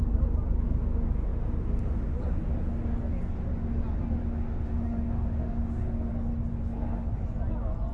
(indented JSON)
{
  "title": "Poses, France - Poses sluice",
  "date": "2016-09-20 09:30:00",
  "description": "Boat going out the sluice. A very funny thing : the boat on the satelitte view is the one recorded ! You can recognize it with the colors, it's the Swiss Sapphire.",
  "latitude": "49.31",
  "longitude": "1.24",
  "altitude": "13",
  "timezone": "Europe/Paris"
}